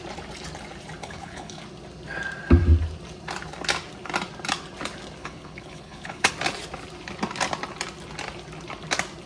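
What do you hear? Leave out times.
Cold water poured into a plastic ration drink pouch to bring it up to the fill line.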